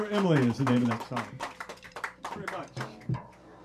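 Small audience clapping, thinning out over a few seconds, while a man speaks a few words into a microphone near the start.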